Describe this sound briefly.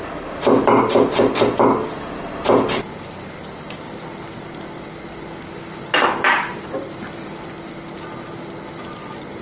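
Cleaver chopping green onions and dill on a bamboo cutting board.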